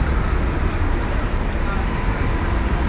Pudong South Road, Pudong New Area - walk
Noon time, in the Street, Footsteps, Traffic Sound, Rest time, Street crowd eating out, Binaural recording, Zoom H6+ Soundman OKM II